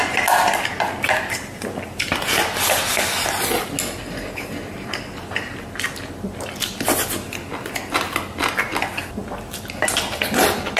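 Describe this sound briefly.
Wooden chopsticks clicking and scraping against a stainless steel bowl as rice and noodles are shoveled into the mouth, mixed with slurping and chewing. The clicks come irregularly.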